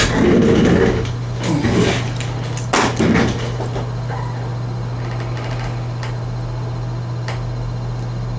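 Two sharp knocks from handling on the workbench, about three and a half seconds apart, with a brief low voice-like sound between them, over a steady low electrical hum.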